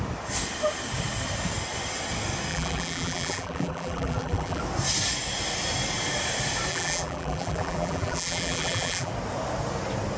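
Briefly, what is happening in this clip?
LNER B12 steam locomotive heard from the footplate as it runs slowly along a platform: a steady low running rumble under five bursts of steam hiss that start and stop sharply.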